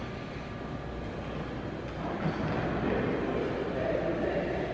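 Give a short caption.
Figure skate blades gliding and scraping on rink ice, a steady rasping hiss.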